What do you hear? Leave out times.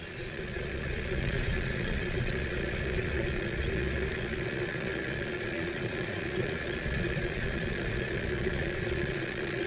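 DB class 605 ICE-TD diesel-electric multiple unit pulling away from the platform: its underfloor diesel engines run under load with a steady whine.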